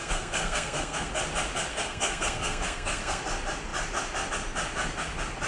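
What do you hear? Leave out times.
Narrow-gauge steam locomotive working steadily with a rapid, even chuff and steam hiss, together with the rattle of the passenger cars' wheels on the rails, heard from an open car behind the engine.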